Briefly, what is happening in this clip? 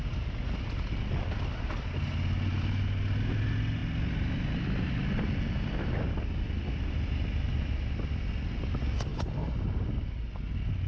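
Motorcycle engine running steadily under way on a rough dirt trail, with occasional knocks and rattles from the bike over bumps.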